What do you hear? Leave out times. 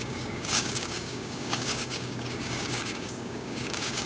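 Cardboard baseball cards being flipped through by hand, their edges making scattered light clicks and soft sliding sounds as each card is pushed from one hand to the other, over a faint low hum.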